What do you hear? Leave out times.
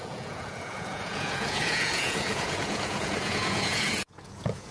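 A motorised LEGO train running along plastic LEGO track close by, a steady running noise with a faint hum.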